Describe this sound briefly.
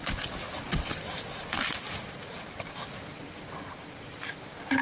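Steady, high-pitched insect trilling, with scattered sharp clicks and knocks through it.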